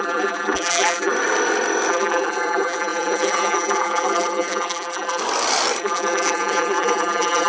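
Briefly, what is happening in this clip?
Scale RC crawler trucks' electric motors and geared drivetrains whirring and grinding as the trucks churn through mud and water, with a thin steady high whine for most of the first two-thirds.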